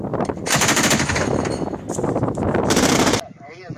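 Truck-mounted ZU-23-2 twin 23 mm anti-aircraft autocannon firing a long, rapid burst, which is at its loudest from about a second in and stops abruptly about three and a half seconds in.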